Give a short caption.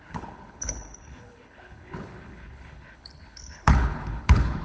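A basketball bouncing and being caught on an indoor court, with sneakers squeaking on the floor. A few scattered thuds come first.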